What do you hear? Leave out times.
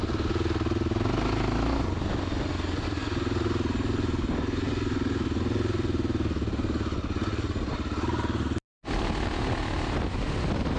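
Enduro motorcycle engine running while being ridden, its revs rising and falling continually with the throttle.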